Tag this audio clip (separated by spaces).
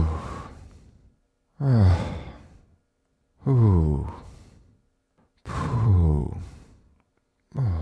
cheer comfort consolation human relief solace vocal voice wordless